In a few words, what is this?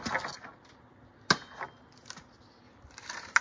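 knocks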